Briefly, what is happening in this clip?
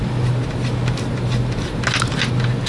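Light scattered clicks and taps of hands handling a laptop's plastic bottom case.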